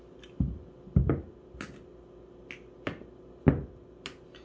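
Backgammon checkers clicking and knocking as they are slid and set down on the points of a Wycliff Brothers Prestige board: about seven sharp, irregularly spaced clacks, a few of them with a duller thud.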